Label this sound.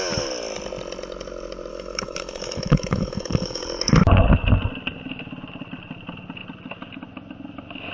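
chainsaw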